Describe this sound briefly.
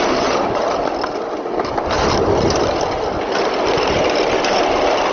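Ride-on miniature railway locomotive and train rolling along the track: a steady running noise of wheels on rail.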